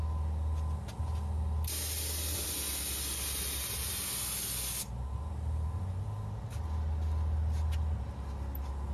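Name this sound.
air gun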